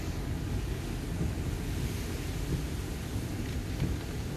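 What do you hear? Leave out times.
Steady low rumble of a Toyota car driving on a wet road, heard from inside the cabin, with a faint hiss of tyres and rain over it.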